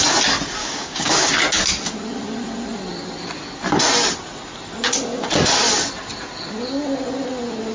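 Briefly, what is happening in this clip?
A kitten hissing and spitting in several sharp bursts at a dog.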